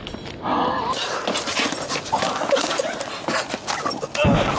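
People yelling and grunting in a scuffle, in short animal-like vocal bursts, with a louder outburst just before the end.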